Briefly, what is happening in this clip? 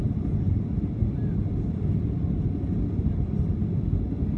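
Cabin noise of a Boeing 737-800 in its initial climb after takeoff: the steady low rumble of the CFM56 engines at climb power mixed with rushing airflow, heard inside the cabin over the wing.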